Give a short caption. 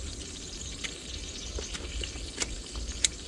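Meat frying over a camp fire: a steady sizzling hiss with scattered sharp pops and crackles.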